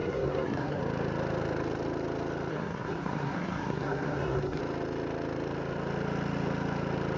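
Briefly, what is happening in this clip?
Petrol-engined rail cutting saw running at high speed with its disc grinding through a steel rail.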